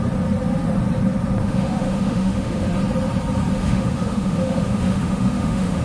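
Steady low mechanical rumble with a constant hum.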